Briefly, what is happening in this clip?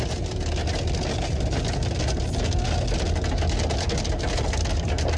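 Hail and heavy rain pelting the roof and windshield of a moving car, heard from inside the cabin as a dense, fast clatter of small hits over the steady low rumble of the engine and tyres. The stones are big enough that the occupants fear they will crack the glass.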